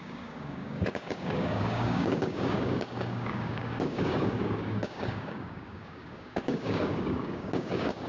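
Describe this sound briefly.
A Jorge Styx 16-shot, 26 mm fireworks cake firing.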